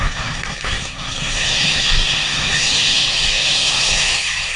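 Chainsaw cutting wood, running steadily for about three seconds with a hissing sawing noise over the engine note. The engine pitch rises briefly just before it stops, as the chain comes free of the cut.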